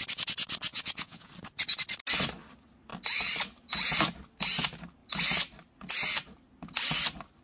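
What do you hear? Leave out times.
Cordless drill with a 1/16-inch bit drilling small air holes through a plastic tote.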